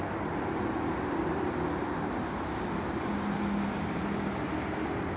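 Road traffic: a steady rush of passing vehicles, with a low engine drone that shifts in pitch.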